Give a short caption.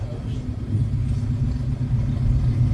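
First-generation Chevrolet Camaro's engine running with a low, steady rumble at rolling speed, growing louder as the car approaches.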